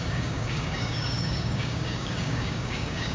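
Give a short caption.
Outdoor ambience: scattered short, high chirps and squeaks over a steady low rumble.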